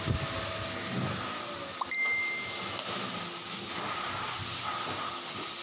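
Pet grooming blower dryer running, a steady loud rushing hiss of air. About one and a half seconds in there is a brief click followed by a short high tone lasting about a second.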